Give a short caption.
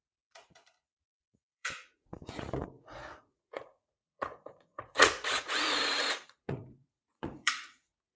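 DeWalt cordless impact driver running in several short bursts, backing Torx screws out of a Ryobi trimmer's plastic engine cover, with knocks of the tool and parts against the bench between bursts.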